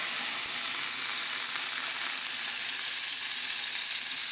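Salmon fillets frying in butter in a pan, a loud, steady sizzle.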